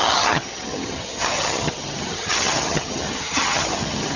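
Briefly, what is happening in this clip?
Numatic Henry 200 cylinder vacuum cleaner running, its floor head pushed back and forth over carpet, the suction noise stepping up and down with the strokes.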